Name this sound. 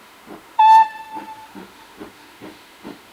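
steam locomotive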